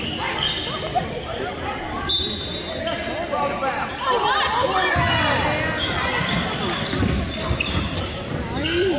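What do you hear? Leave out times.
Basketball dribbled on a hardwood gym floor during play, with voices of players and spectators echoing in the large hall.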